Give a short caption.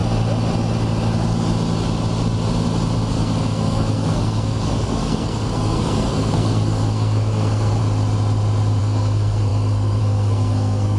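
Single-engine light aircraft's engine and propeller running steadily in flight, heard inside the cabin.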